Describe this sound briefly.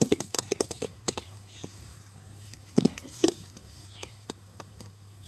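Hands slapping and patting wet cow dung into dung cakes on the ground.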